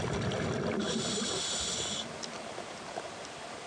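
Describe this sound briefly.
A scuba diver breathing through a regulator underwater.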